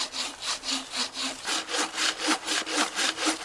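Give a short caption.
Handmade buck saw cutting through a log in fast, even back-and-forth strokes.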